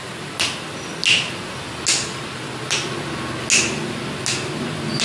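Fingers snapping at an even pace, about seven sharp snaps a little under a second apart, to call a kitten over.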